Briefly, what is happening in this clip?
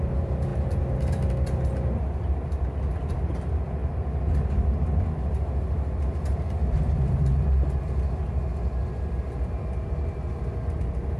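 Scania bus heard from inside the passenger saloon while under way: a steady low engine and road rumble with occasional light rattles.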